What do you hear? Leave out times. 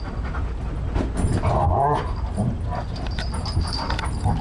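A Rhodesian Ridgeback and a small white dog play-fighting on a blanket-covered sofa.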